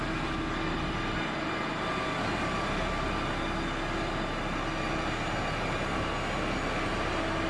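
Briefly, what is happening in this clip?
Heavy machine's diesel engine running steadily under load, a motor grader at work.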